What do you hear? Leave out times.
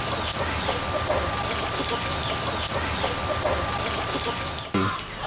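Chickens clucking faintly against a steady low background, with a few faint clicks.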